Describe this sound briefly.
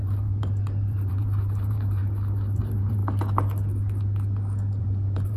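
Small metal spatula stirring and scraping a paste of clay powder and urushi lacquer in a small ceramic dish: faint scratching with a few light clicks, over a steady low hum.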